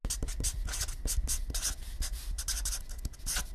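Pen scratching on paper in quick, irregular strokes of handwriting, starting after a moment of silence.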